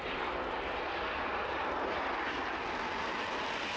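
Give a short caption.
Panavia Tornado GR4's twin RB199 turbofans running at high power with afterburner on the takeoff, a loud, dense jet roar.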